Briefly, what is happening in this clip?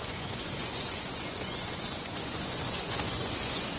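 Nature ambience: a steady, crackly hiss of rustling leaves.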